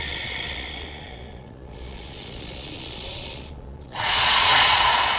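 A woman breathing slowly and audibly through her nose during a yoga pose: one long, soft breath, then a louder breath starting about four seconds in.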